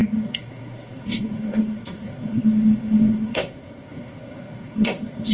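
Stafix M36R electric fence energizer firing just after power-up: sharp clicks with its output pulses, the strongest about a second and a half apart, over a faint low hum.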